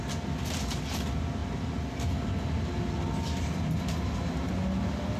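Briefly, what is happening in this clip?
Inside a Wright GB Kite Hydroliner hydrogen fuel-cell electric double-decker bus on the move: a steady low rumble of road and body noise with scattered rattles. Over it runs a thin drive whine that holds steady and now and then rises or falls in pitch as the bus changes speed.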